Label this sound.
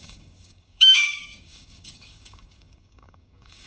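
parrot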